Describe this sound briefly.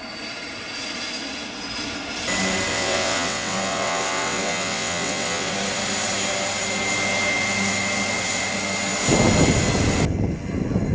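Pilatus PC-6 Porter's PT6A turboprop engine spooling up and running on the ground.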